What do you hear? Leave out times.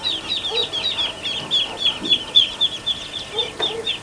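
Muscovy ducklings peeping.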